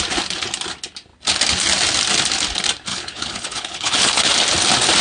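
Thin clear plastic bag crinkling and crackling as a cat shifts inside it and a hand strokes it through the plastic. It stops briefly about a second in, then goes on and grows louder near the end.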